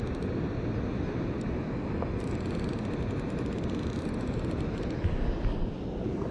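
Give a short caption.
Steady rushing background noise with two spells of fast, fine clicking. The clicking is typical of a fly reel's drag as a hooked paddlefish pulls line.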